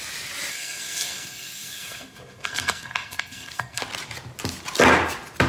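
Oracle cards being swept together across a tabletop and gathered into a deck. A soft sliding rustle comes first, then a string of small clicks as the cards are stacked, and one sharper, louder tap near the end.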